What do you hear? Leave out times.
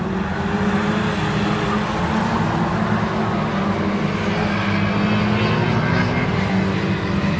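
Several Lightning Rods saloon stock cars racing on an oval track: a steady mix of engines at full throttle, their notes rising and falling as the cars come past.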